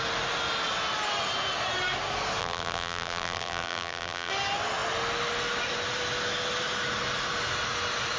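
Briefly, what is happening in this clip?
Electric die grinder running with a carving bit grinding into wood, a steady whine over a rasping hiss.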